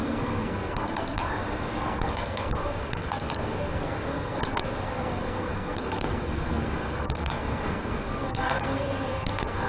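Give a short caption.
Computer mouse and keyboard clicking: short clusters of sharp clicks, several of them quick pairs like double-clicks, while files are browsed in a dialog.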